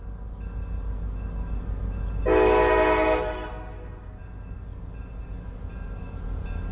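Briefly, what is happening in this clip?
EMD SD40-2 diesel locomotive sounding its multi-note air horn.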